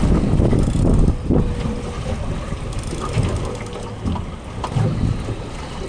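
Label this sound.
wind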